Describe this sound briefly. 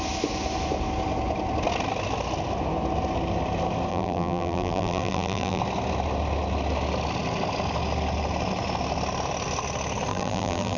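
Diesel train engine running steadily.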